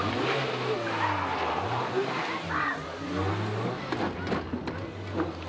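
A classic rally car's engine being driven hard, its note rising and falling several times as the driver revs, lifts and changes gear, with tyre noise as the car slides on the loose stage surface.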